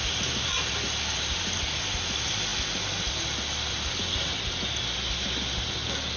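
Potato fries sizzling steadily in hot oil in a metal kadai during their second, crisping fry, with a wire skimmer moving through them. There is a single light tap about half a second in.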